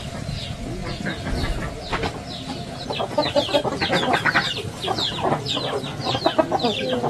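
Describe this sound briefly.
Chickens clucking and calling.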